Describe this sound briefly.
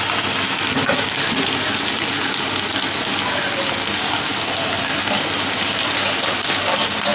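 Potato slices shallow-frying in oil in a non-stick pan: a steady sizzle with scattered small crackles and pops.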